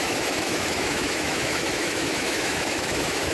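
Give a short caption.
Waves breaking and washing over a flat rock shoreline, a steady rush of surf, with wind buffeting the microphone as a low, uneven rumble.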